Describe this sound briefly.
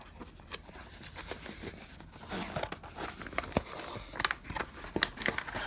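Paper and cardboard packaging handled by hand.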